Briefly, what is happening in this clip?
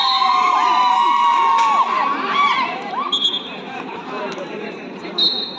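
Crowd of kabaddi spectators shouting and cheering loudly at a raider's dive, many voices at once.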